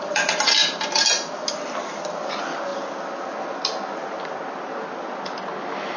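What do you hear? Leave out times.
Clatter of hard objects being handled.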